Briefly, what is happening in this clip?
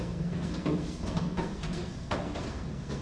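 Street ambience: irregular footsteps, clicks and knocks over a steady low hum.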